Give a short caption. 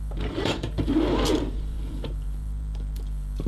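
Russian metal handcuffs being handled and set down on a scale.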